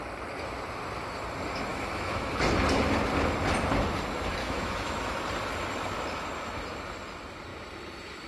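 Heavy vehicle rumbling and clattering, loudest about two and a half seconds in and then slowly fading.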